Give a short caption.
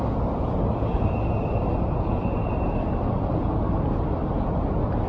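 Steady city street traffic noise from passing vehicles, with a faint high whine that comes and goes a couple of times.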